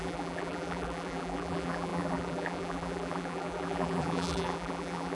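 Steady low tyre and road rumble with some wind noise inside the cabin of a 2020 Tesla Model S at highway speed. There is no engine sound, since the electric drive runs quietly.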